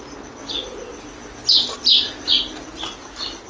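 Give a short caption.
Small birds chirping.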